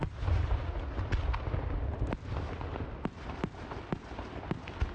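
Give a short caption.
Aerial fireworks display.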